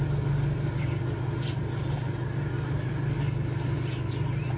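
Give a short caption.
Steady low hum of an idling engine.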